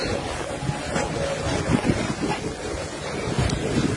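Wind buffeting a handheld phone's microphone: a steady rushing, rumbling noise.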